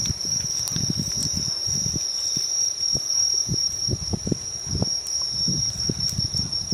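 A cat licking paste from a Churu squeeze tube close to the microphone: short, wet licks repeating irregularly, about three a second. A steady high insect trill runs behind it.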